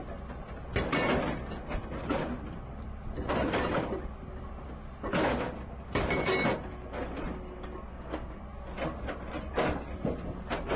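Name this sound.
hydraulic breaker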